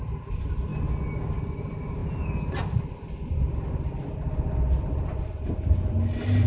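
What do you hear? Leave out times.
Interior sound of a 115-series electric multiple unit.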